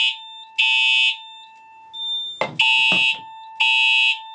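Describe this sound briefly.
Simplex fire-alarm horn and chime sounding the temporal-3 evacuation pattern.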